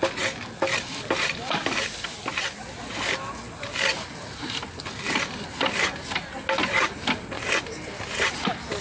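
Wooden flax brake: the hinged beam is brought down again and again on a handful of dried flax stalks, giving sharp wooden knocks and the crunch of stalks breaking, about two a second and unevenly spaced. The loudest knock comes about one and a half seconds in. This is the breaking stage of flax processing, where the woody core is cracked away from the fibre.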